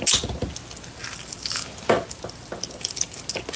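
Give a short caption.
Close-up chewing of barbecue-sauced pork ribs, with sharp wet mouth clicks scattered throughout.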